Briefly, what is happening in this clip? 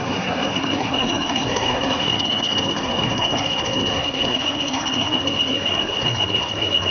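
A train crossing slowly over a level crossing, with a steady high-pitched wheel squeal over a low engine hum and rumble.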